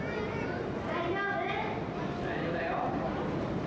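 A person's voice speaking in short phrases over steady crowd background noise.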